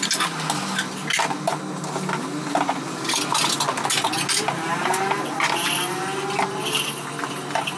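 Scattered knocks and clicks as books and small items are handled and set down on a wooden coffee table, over a low steady hum.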